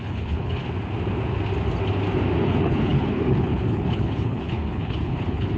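Steady low rumble inside the cabin of a high-wing turboprop airliner rolling along a dirt runway just after landing: the propeller engines running and the landing-gear wheels on the rough surface.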